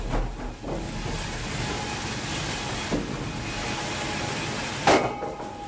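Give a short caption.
Wravor band sawmill running, a steady loud hiss of the saw and its drive with a faint whine. Several clunks of timber and machinery come in the later part.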